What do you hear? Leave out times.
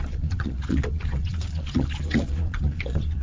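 Sounds on board a small open fishing boat sitting on the water: a steady low rumble with scattered knocks and water slaps against the hull, and faint voices now and then.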